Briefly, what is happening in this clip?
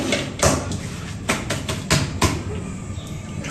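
Kitchen clatter: a dozen or so irregular knocks and clinks of utensils over a faint watery wash.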